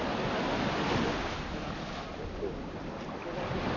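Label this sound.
surf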